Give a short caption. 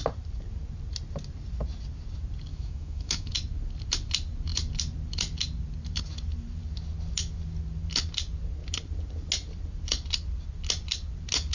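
Sharp metallic clicks of a vintage Ronson Triumph automatic petrol lighter's action being worked by hand.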